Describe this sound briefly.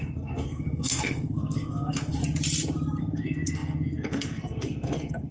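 Small metal parts of a DNP DS-RX1 photo printer's roller assembly clicking and scraping as they are handled and worked with a small knife: scattered sharp clicks.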